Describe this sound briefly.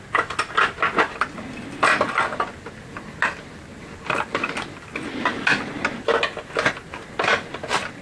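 Irregular plastic clicks and rattles of a custom Lego toy minigun being handled and worked.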